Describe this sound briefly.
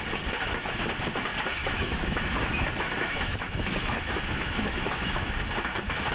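A Pakistan Railways Khyber Mail passenger train heard from aboard its coaches while running: a continuous rumble of wheels on the rails, steady rushing noise and a rapid clatter of clicks, with no letup.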